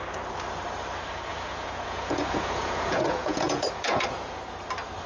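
Handling clatter as a tractor's air-brake hose coupler (gladhand) is hooked onto its holder bracket on the back of the cab: a few knocks about two seconds in, then a quick run of sharp clacks. A steady low hum from the truck, which is running, lies under it.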